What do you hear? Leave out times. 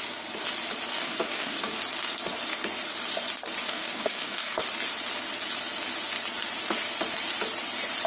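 Diced onion and bacon sizzling in a frying pan. The hiss grows gradually louder, with scattered clicks and scrapes of a wooden spatula as the pieces are stirred.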